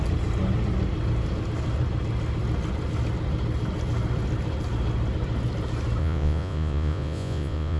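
A river motor cruiser's engine running steadily at low speed, a deep even hum, as the boat turns round on the river.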